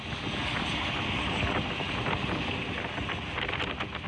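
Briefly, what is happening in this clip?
Norfolk Southern Triple Crown RoadRailer train, highway trailers riding on rail bogies, rolling steadily past with a continuous rumble and hiss of wheels on rail.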